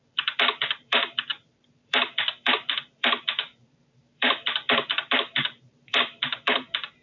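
Typing on a computer keyboard: quick runs of keystroke clicks in several bursts, with short pauses between them.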